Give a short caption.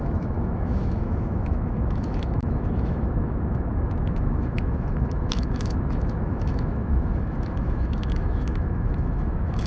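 Steady low rumble of outdoor background noise, with scattered light clicks and taps.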